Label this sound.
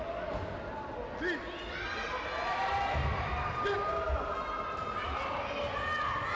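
shouting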